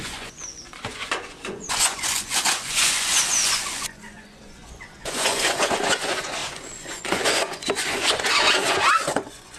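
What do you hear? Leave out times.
Cardboard bike box being handled and unpacked: cardboard knocking, scraping and rubbing, bursts of packaging rustle, and short high squeaks of material rubbing together.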